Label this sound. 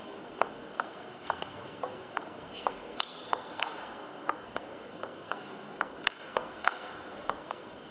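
table tennis ball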